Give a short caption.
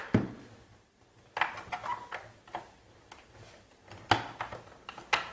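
Irregular clicks and knocks of a flathead screwdriver working stubborn screws out of a plastic hedge trimmer housing, with the plastic shell shifting and tapping against a wooden bench. Some clicks come in quick clusters.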